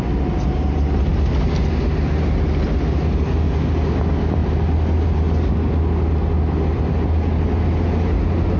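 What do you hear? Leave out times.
Steady low rumble of engine and road noise inside a vehicle while driving along a road.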